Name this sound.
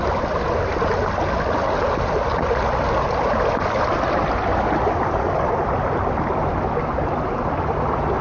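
stream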